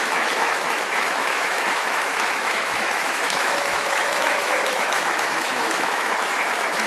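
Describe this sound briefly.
Audience applauding steadily.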